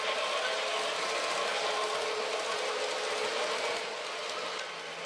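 O gauge model freight train rolling past on a curve: a steady clatter of metal wheels on three-rail track, getting a little quieter about four seconds in.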